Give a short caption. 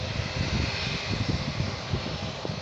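A jet airliner's engines running steadily at a distance, a continuous hiss with a faint steady whine, while wind buffets the microphone in frequent low thumps.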